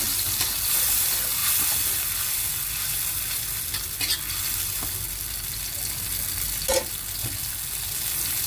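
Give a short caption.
Blended chili spice paste for sambal petai sizzling steadily as it fries in a wok.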